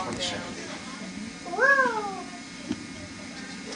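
A newborn baby's single short cry, rising then falling in pitch, about two seconds in.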